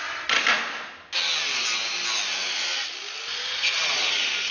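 A few sharp blows of a hatchet on a wooden pallet, then a corded angle grinder cutting into the pallet wood. The grinder's whine sags and recovers as it bites into the wood.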